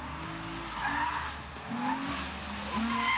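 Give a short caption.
Nissan 350Z drifting.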